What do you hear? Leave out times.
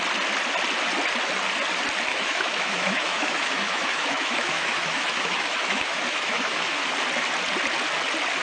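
A shallow stream rushing and burbling over stones, a steady, even water noise throughout.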